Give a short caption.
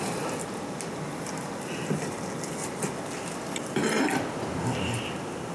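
Kitchen knife slicing through a cooked chicken breast and knocking on a plastic cutting board a few times.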